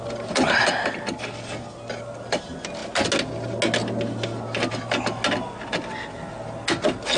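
Irregular sharp clicks and snaps of pliers working a plastic retaining clip on a door-handle linkage rod, breaking off a plastic tab to free the metal rod. The clicks come in clusters, about half a second in, around three seconds in, and near the end, over a steady low hum.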